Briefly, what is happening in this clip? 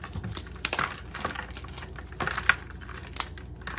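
Blocks of Ader gym chalk crushed by hand: irregular sharp cracks and crunches as the blocks snap and crumble.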